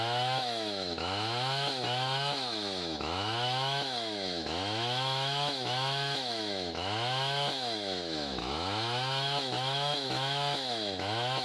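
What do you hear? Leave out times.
Stihl 070 two-stroke chainsaw running loud while cutting through yakal hardwood.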